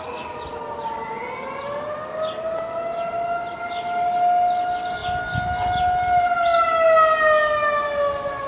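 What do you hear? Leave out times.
Outdoor tornado warning siren wailing, one long tone that dips in pitch early on, climbs and holds.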